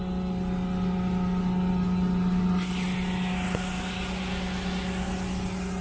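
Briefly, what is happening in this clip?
A carpet-cleaning truckmount's vacuum drones steadily through an upholstery extraction tool, drawing a pitched hum.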